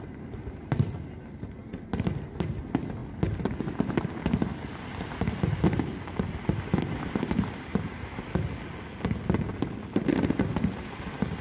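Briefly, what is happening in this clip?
Fireworks display: a dense, almost unbroken run of aerial shells bursting, booming and crackling one on top of another.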